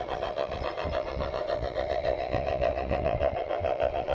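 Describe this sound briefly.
Large-scale model Climax geared steam locomotive running on garden track, its electric drive and gears making a steady whirring with a fast, fine flutter as the train rolls past.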